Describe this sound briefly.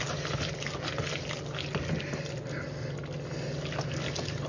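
A spoon stirring cooked macaroni and melted cheese in a pot, with wet squelching and many small clicks and scrapes of the spoon against the pot, over a steady low hum.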